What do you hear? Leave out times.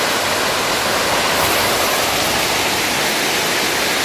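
Steady rushing of a river still running strong after a flood.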